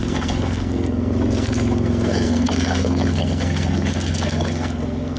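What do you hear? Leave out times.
A hooked rainbow trout splashing and thrashing at the river surface as it is reeled in on a light spinning rod.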